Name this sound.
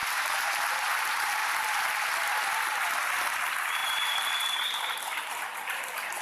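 applause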